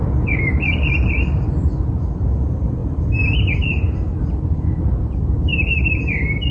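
A bird chirping in short, rapid phrases three times: about half a second in, around three and a half seconds in, and in a longer run near the end, over a steady low rumble.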